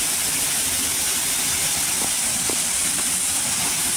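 Steady rushing of river water, an even hiss that never lets up.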